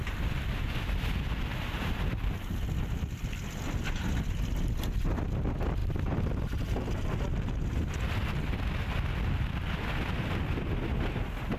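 Strong dust-storm wind blasting across the microphone, loud and steady, with a deep rumble.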